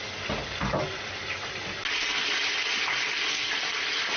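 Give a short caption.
Chicken pieces sizzling in hot oil in a frying pan, with a few knocks early on.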